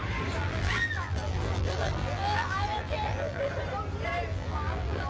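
Voices chattering over a steady low hum from the haunted-house ride's running machinery.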